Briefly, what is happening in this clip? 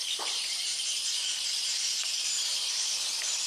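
Outdoor ambience.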